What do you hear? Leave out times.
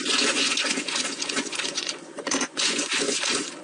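Gloved hands pressing and crushing a mass of red hawthorn berries in a stainless steel bowl: the berries rustle and rattle against the metal.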